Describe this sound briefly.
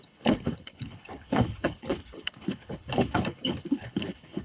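Footsteps on a weathered wooden plank boardwalk.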